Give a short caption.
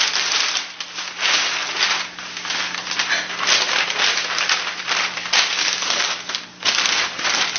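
Newspaper sheets rustling and crinkling as they are opened and folded by hand, going on almost without pause.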